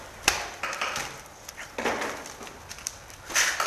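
Wheat dough being kneaded and pressed by hand in a steel bowl: a sharp knock about half a second in, then a few short squelching, rustling pushes.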